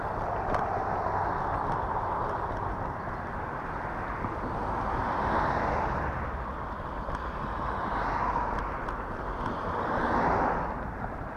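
Steady wind and road rumble on the microphone of a moving Hiboy S2 Pro electric scooter, with a rushing noise that swells and fades three times, like traffic going by. A single sharp click comes near the end.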